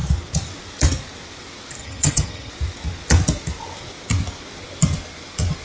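Computer keyboard being typed slowly, key by key: about eight or nine single, irregularly spaced clicks, as a short phrase is typed one letter at a time.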